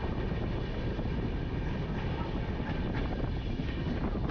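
Train locomotive running steadily: a loud, even rumble with faint steady whining tones over it.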